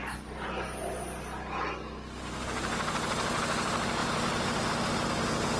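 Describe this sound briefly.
Three-cylinder diesel engine of a John Deere 755 compact tractor running steadily.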